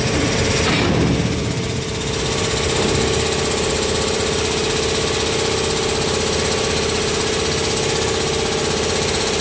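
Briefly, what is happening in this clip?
Shunting locomotive's engine running steadily, with a steady mid-pitched tone.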